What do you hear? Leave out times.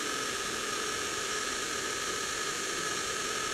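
Heat gun running steadily: a fan whir and hiss of air with a few constant tones in it, blowing hot air onto a circuit board to melt the solder under a surface-mount buck regulator chip so it can be lifted off.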